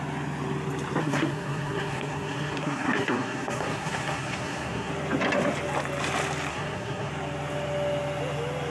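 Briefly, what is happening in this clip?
Caterpillar tracked excavator running steadily while it digs.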